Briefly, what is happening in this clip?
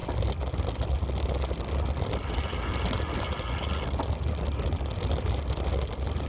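Wind buffeting and rumbling on a camera microphone, with the rattle and crunch of tyres riding fast over a gravel forest track and trail. A thin high whine comes and goes several times.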